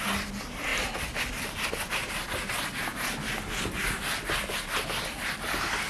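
Whiteboard eraser being rubbed across a whiteboard, wiping off marker writing in quick back-and-forth strokes, a few strokes a second.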